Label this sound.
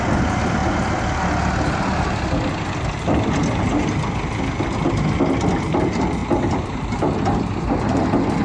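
tractor engine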